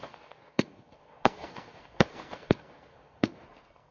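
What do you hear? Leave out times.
Lesli "Böser Hund" firework battery firing shot after shot.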